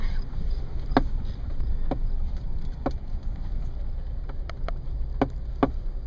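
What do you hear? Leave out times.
Off-road vehicle driving slowly along a rutted dirt trail, heard from inside the cab.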